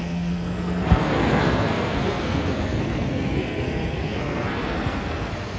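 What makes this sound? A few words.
ocean waves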